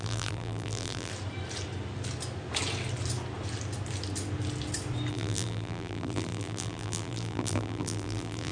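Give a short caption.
Wooden spatula stirring and pressing curd rice in a steel bowl: soft wet squishing with irregular clicks and knocks of the spatula against the bowl. A steady low hum runs underneath.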